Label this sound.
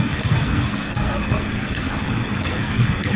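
computer mouse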